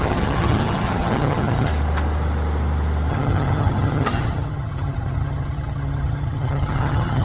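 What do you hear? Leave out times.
Mercedes-Benz MB-trac 1500 tractor's six-cylinder turbo diesel running as the tractor drives, its engine speed dipping and rising a few times.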